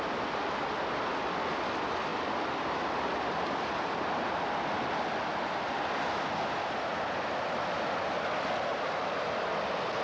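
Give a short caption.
Estuary tidal bore sweeping in over the sands.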